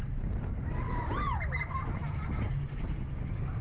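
Big Thunder Mountain Railroad mine-train roller coaster cars rumbling fast along the track. About one and a half seconds in, a rider's brief whoop rises and falls over the rumble.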